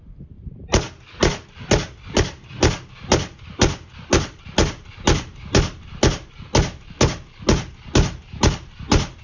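Semi-automatic rifle fired in a steady string of about two dozen shots, roughly two a second, starting about half a second in.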